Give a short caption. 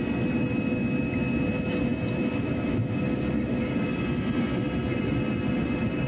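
Steady in-cabin drone of an Airbus A320 in flight during climb-out: engine and airflow noise through the fuselage, a low rumble with a few faint steady whining tones above it.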